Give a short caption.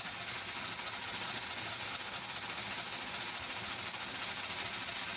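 Merkur metal construction-set model of a single diesel-engine cylinder running: a steady mechanical whir and rattle of its turning metal parts.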